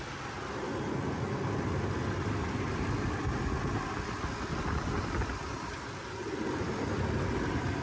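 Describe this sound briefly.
Toyota 3.4-litre 5VZ-FE V6 idling steadily, heard from above the open engine bay.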